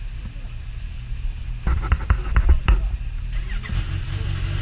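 Kawasaki Ninja H2 motorcycles idling with a low rumble, and a quick run of clicks and knocks about two to three seconds in, the sharpest near the end of that run.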